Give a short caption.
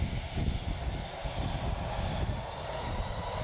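Airbus A321 airliner's jet engines running at taxi power: a steady whine over a low, unevenly pulsing rumble.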